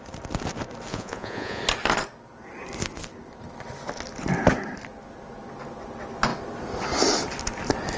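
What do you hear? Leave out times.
Pages of a Bible being leafed through and rustled, with small clicks and taps from handling the book and its cover, as a passage is looked up.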